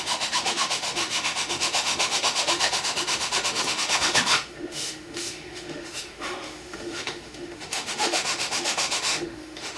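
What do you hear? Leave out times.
Needle file rasping across 3D-printed ABS plastic in rapid short strokes, dressing down a welded crack repair.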